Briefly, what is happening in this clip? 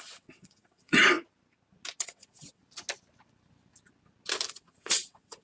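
Foil-wrapped trading card packs and cards being handled on a table: short, scattered crinkles and clicks.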